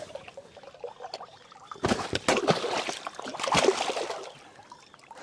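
Shallow lake water splashing as a large common carp is released by hand. Light trickling and dripping at first, then heavy splashing about two seconds in as the fish kicks away, dying down near the end.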